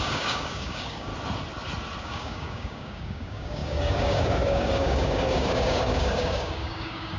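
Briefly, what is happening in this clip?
Jet airliner passing low overhead as it comes in to land: the loud rush of its engines.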